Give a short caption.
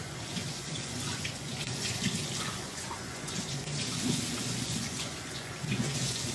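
Kitchen tap running into the sink while dishes are washed by hand.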